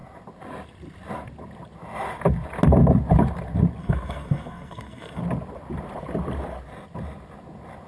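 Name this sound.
kayak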